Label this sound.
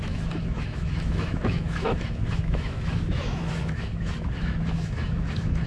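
boat engine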